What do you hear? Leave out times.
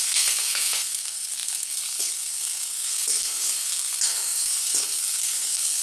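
Sliced green chillies dropped into hot oil in an aluminium kadai, sizzling at once, with a steel ladle clinking and scraping against the pan as they are stirred.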